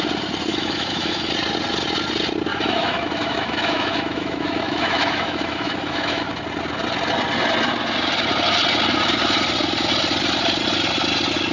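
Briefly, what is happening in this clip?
Homemade bench circular saw running steadily as its large blade rips teak logs lengthwise, a continuous mechanical whine and drone that changes abruptly a few times.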